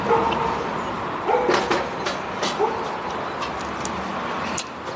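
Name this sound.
animal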